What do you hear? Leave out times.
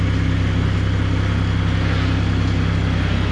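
2021 Toyota Supra's B58 turbocharged straight-six running at a steady idle through a titanium single-exit exhaust as the car creeps forward, a low even drone.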